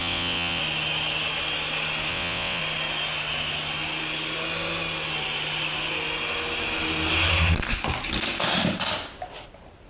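Small electric RC helicopter's motor and rotors whirring steadily, swelling briefly before a crash: a loud clatter of several knocks as the rotor blades strike the wooden floor about seven and a half seconds in, after which the whir dies away.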